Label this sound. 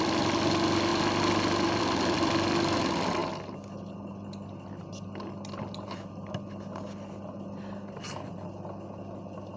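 sewing machine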